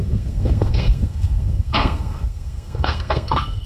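Wind on the microphone with a few short sharp sounds as a paracord sling is thrown at a hanging metal weight plate. The loudest comes about halfway through, and a cluster of sharp knocks in the last second goes with the plate being struck and swinging on its cable.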